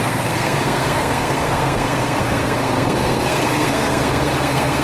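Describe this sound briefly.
Motorcycle ride through town traffic.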